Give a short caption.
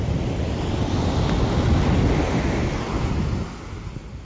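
Ocean surf.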